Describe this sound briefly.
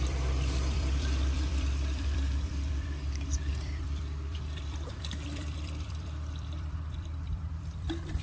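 Vehicle engine idling with a steady low rumble, while gasoline pours from a plastic gas can into a metal drip torch.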